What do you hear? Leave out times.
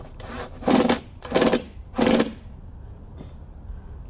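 Cordless drill driving a screw through the dethatcher's handle into its plastic housing, run in short trigger bursts.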